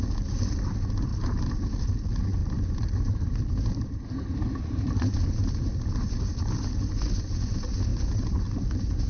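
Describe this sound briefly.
Steady low rumble of a cyclocross bike riding fast over bumpy, frozen grass and dirt, picked up by a camera mounted on the bike, with wind on the microphone and an occasional knock from a bump.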